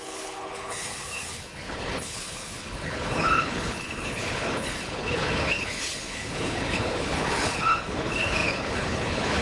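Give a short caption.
Double-stack intermodal container cars of a freight train rolling past.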